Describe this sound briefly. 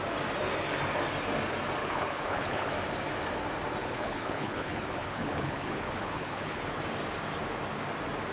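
Insects trilling steadily in one continuous high-pitched band over a constant outdoor hiss.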